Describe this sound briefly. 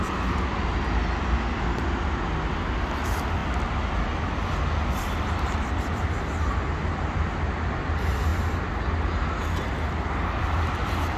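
Steady road traffic noise.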